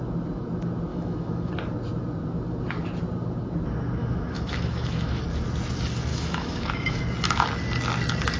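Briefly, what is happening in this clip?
A few short scrapes and clinks of coffee gear being handled on a stone counter.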